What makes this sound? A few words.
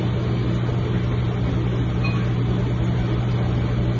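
mechanical hum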